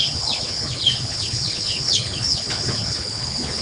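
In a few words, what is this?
bird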